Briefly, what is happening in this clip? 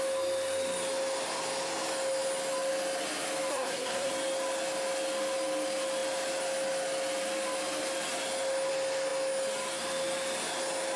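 Fantom upright vacuum cleaner running steadily with a constant high whine, passing over carpet to pick up spilled cat litter.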